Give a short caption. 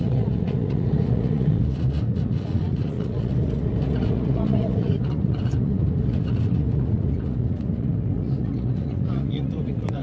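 Steady low rumble of a vehicle's engine and road noise while driving along a street, with faint voices underneath.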